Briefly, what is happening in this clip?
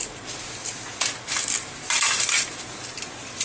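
Handling noise from a disassembled tablet, its circuit board, battery and tape being pressed and moved by hand.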